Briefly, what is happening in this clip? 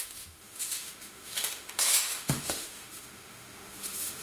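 Dry, papery onion skin crackling and rustling in scattered bursts as it is peeled off a large onion by hand.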